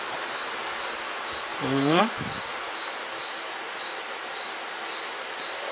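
A steady high-pitched whine with a fainter pulsing note about three times a second, and a brief voiced hum about two seconds in.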